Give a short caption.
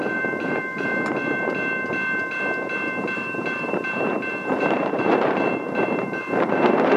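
A railroad grade-crossing bell rings steadily over the rumble of an approaching train.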